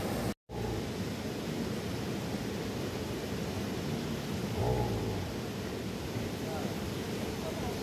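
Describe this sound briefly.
Steady rushing noise of water, full and low.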